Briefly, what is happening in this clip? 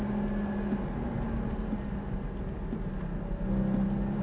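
Porsche sports car's engine heard from inside the cabin, revving up through the gears in steps and dropping in pitch under braking and downshifts, several times over.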